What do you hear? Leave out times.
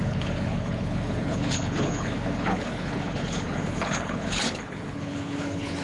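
Trawler engine and net-hauling deck machinery running with a steady low drone, with a few sharp clanks now and then.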